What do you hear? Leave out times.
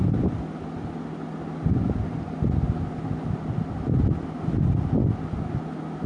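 Irregular low rumbling gusts over a faint steady hum, like air buffeting the microphone.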